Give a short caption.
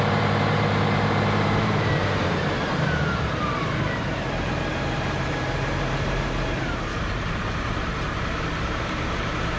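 Valtra tractor's diesel engine running steadily under way.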